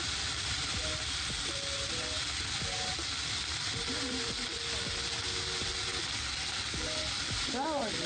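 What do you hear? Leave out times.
Wagyu beef slices sizzling in a hot frying pan, a steady even hiss.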